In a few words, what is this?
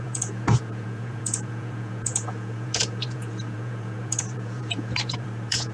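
computer mouse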